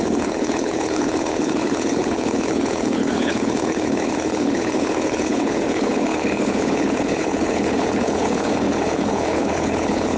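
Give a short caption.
Turnigy TP31-T 31cc twin-cylinder two-stroke gas engine, swinging a propeller on a test stand, running steadily on its first run with the choke off.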